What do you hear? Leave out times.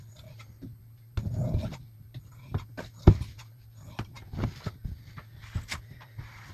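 Steel ruler and sweatpant fabric handled on a worktable while a hem line is measured and marked: scattered sharp clicks and taps from the ruler.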